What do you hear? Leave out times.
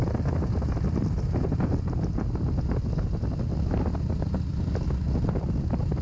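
Steady wind rushing over the microphone of a moving road vehicle, with a constant low drone of engine and road noise underneath.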